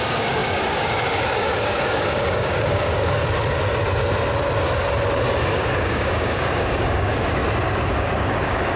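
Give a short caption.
Airbus A300 freighter's twin turbofan engines at high power during the takeoff roll.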